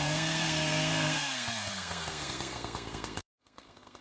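Two-stroke ECHO CS-590 Timber Wolf chainsaw held at high revs, then let off about one and a half seconds in so the engine note falls to idle. Near the end the sound drops out for an instant and comes back with the saw idling.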